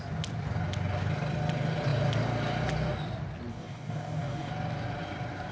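Low, steady engine hum, growing louder toward the middle and then easing off, with a few sharp high clicks over it in the first half.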